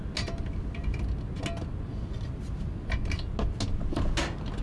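Truck camper's roof vent hatch being unlatched and pushed open by hand: a series of sharp clicks and knocks, a few at first and a quick cluster in the second half, the loudest a little after four seconds.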